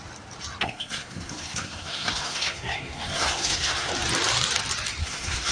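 European goldfinches feeding on scattered seed: faint pecking and rustling, with a few brief high chirps about a second in and a soft rustle that swells in the second half.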